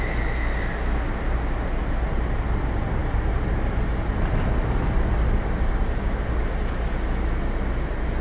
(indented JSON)
{
  "title": "Pl. Alfonse Jourdain, Toulouse, France - underground parking",
  "date": "2022-01-14 10:00:00",
  "description": "right in the center of the square and underground parking\ncaptation : ZOOM H6",
  "latitude": "43.61",
  "longitude": "1.43",
  "altitude": "146",
  "timezone": "Europe/Paris"
}